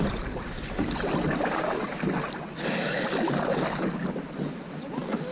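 Kayak paddling: the paddle dipping and pulling through the water, with light splashes and drips, a little louder about three seconds in.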